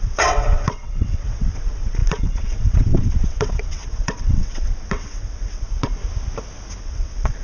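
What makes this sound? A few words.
basketball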